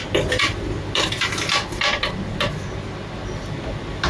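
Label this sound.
blender jar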